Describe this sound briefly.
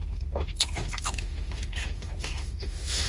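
Close-up chewing of a breaded, fried mozzarella stick: wet mouth sounds and many small crunchy clicks, over a low steady hum.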